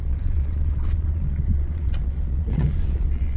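Low, steady rumble of a car rolling slowly along a park road, heard from inside the cabin, with a single sharp click near the end.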